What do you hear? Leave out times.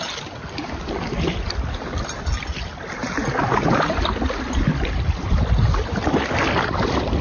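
Kayak paddle blades dipping and splashing in river water as a double packraft is paddled along, with water lapping at the raft's tubes.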